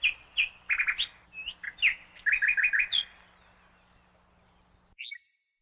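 Bird chirping: a string of short, sharp chirps, with a quick run of four or five about two and a half seconds in. The chirping stops about halfway through, and a few faint high notes follow near the end.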